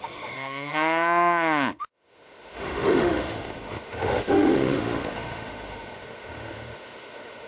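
A cow moos once, a long call that rises slightly and then falls in pitch. Then a white tiger gives two rough growls about a second and a half apart, the second trailing off slowly.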